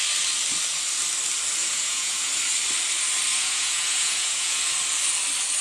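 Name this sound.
model train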